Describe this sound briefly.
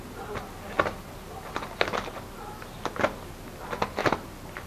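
A kitten's paws and claws scratching and crinkling a woven plastic sack: a string of faint, short scratchy rustles at irregular intervals.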